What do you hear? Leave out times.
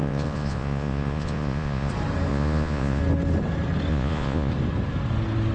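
Outboard motor of a small fishing boat running steadily at trolling speed.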